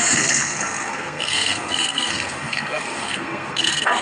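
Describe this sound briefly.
Wood-lathe turning.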